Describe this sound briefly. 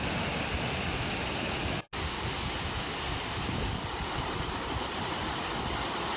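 Steady rushing of large waterfalls on the Genesee River.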